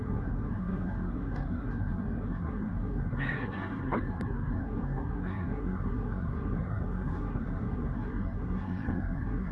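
An engine running steadily at idle, a low even hum. A short falling squeal comes about three and a half seconds in, and a sharp click near the end.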